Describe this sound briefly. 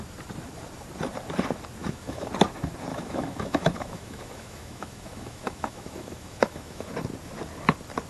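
A cardboard box being closed by hand: flaps folded down and pressed shut over plastic-wrapped contents, giving irregular crinkles, rustles and light knocks.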